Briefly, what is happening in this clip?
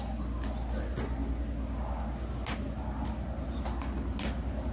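Square of origami paper being folded and creased by hand, faint paper rustles and scrapes.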